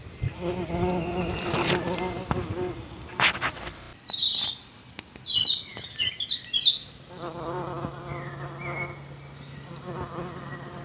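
Bumblebee buzzing its wings in two spells of a few seconds each, a low hum with a rich, even overtone series. Between the spells, around the middle, a bird chirps in quick high notes.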